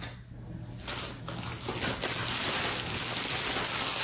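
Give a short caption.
Clear plastic bag of diamond-painting drill packets crinkling as it is picked up and handled.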